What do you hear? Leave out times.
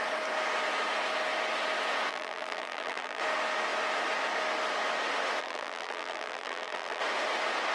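A manroland Cromoman 70 web offset printing press running at production speed: a loud, steady mechanical din with a few steady whining tones on top.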